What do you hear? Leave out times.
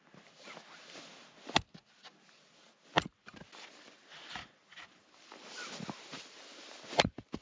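Axe splitting firewood logs on a wooden chopping block.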